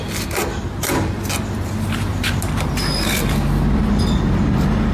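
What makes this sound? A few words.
file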